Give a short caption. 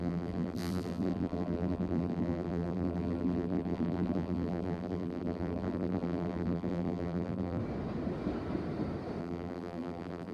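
A B train of R68-series subway cars runs along the rails and pulls away.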